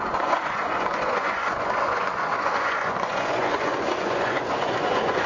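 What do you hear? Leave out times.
Skateboard wheels rolling on concrete, with sharp clacks of tail pops and board landings. The sound changes abruptly several times between takes.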